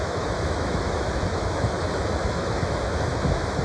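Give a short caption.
Ocean surf breaking on a sandy beach, a steady wash of waves, with wind gusting on the microphone.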